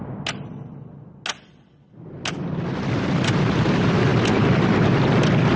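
A sharp, clock-like tick once a second over a low rumbling noise that fades almost to silence about two seconds in, then swells back up.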